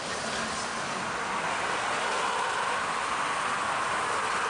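Škoda ForCity Smart Artic tram running along the track, heard from inside the passenger cabin: a steady rolling and running noise that swells a little about halfway through.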